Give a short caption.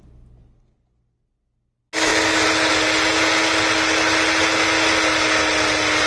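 Electric blender running at a steady speed, grinding cilantro, mint and green chilies into a sauce.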